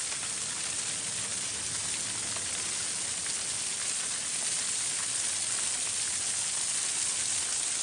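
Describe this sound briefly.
Small waterfall pouring down a rock face and splashing onto stones.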